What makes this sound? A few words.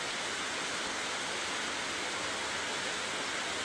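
rain and hail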